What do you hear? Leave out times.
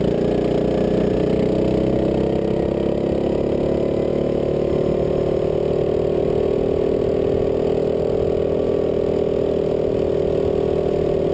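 Rental go-kart engine running under way, its pitch rising and falling gently as the kart speeds up and slows.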